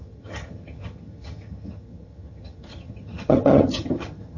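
Close-up mouth sounds of someone eating a fresh rice-paper spring roll: soft wet chewing clicks and smacks, with one louder wet mouth sound about three and a half seconds in.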